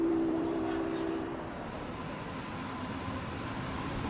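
A New York City subway train's horn sounds a long steady chord of several tones, cutting off suddenly about one and a half seconds in, while the approaching train's running rumble continues underneath.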